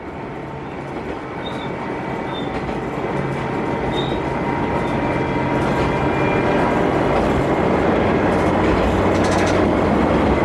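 Diesel railcar running along the track, its engine hum and wheel rumble fading in and growing steadily louder, with sharp clicks of the wheels over rail joints in the last few seconds.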